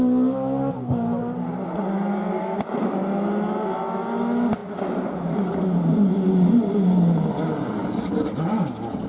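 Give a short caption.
Rally car engines revving hard, their pitch climbing and dropping again and again with gear changes and lifts off the throttle, across several cars in turn.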